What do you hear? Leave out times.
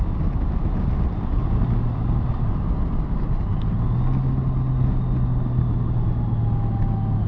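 Wind rush and road noise riding a 2021 Honda Gold Wing GL1800's flat-six at speed.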